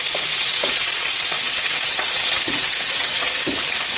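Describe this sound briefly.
Diced, refrozen chicken livers hitting hot olive oil in a frying pan: a few clicks as the pieces are pushed in.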